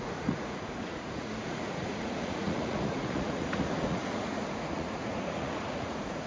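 Ocean surf washing on a sandy beach, a steady rush of noise that swells a little midway.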